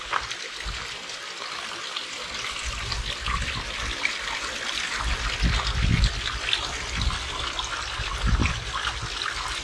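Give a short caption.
Spring-fed brook trickling and splashing over mossy rocks and gravel, with a small cascade, in a steady rush of water.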